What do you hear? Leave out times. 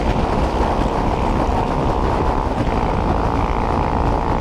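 Yamaha XJ6's inline-four engine accelerating hard, its pitch rising steadily through a gear.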